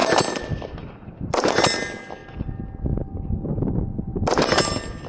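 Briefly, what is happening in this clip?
M855 green-tip 5.56 rounds striking an AR500 steel plate.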